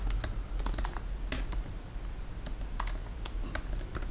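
Typing on a computer keyboard: irregular key clicks in quick clusters with short pauses.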